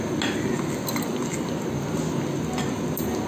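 Metal spoon stirring flour and custard powder into a wet milk mixture in a glass bowl: soft scraping with a couple of light clicks of spoon against glass.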